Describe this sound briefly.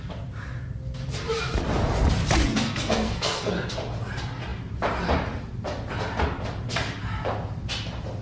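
Fistfight scuffle: repeated thuds, slams and knocks of blows and bodies.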